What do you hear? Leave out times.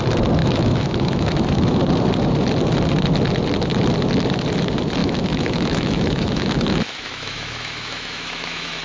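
Steady rain falling.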